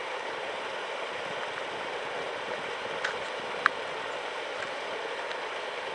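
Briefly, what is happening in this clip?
Water gushing from a pipe outlet into a pond, a steady splashing rush of churning water, with a few sharp clicks scattered through it.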